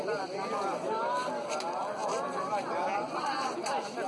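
Several people talking at once, indistinct overlapping voices.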